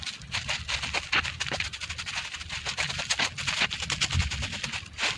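A stick raked and scraped over dry dirt and debris, making a quick, dense run of scratching and small clicks.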